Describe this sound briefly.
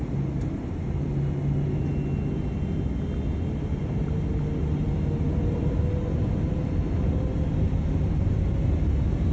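Boeing 777-300ER's GE90 jet engines running with a steady rumble.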